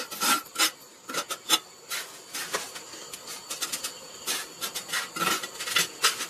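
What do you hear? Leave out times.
Red clay bricks being set by hand in mortar, scraped and rubbed against mortar and concrete in irregular runs of scraping strokes with short pauses between them.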